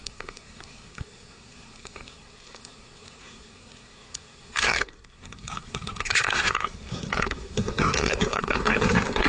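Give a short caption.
Underwater sound picked up by a spearfisher's camera.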